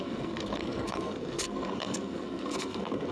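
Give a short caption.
Mountain bike ridden over a dirt and gravel trail, heard through a camera mounted on the bike: steady tyre and wind noise with frequent sharp clicks and rattles as the bike jolts over bumps.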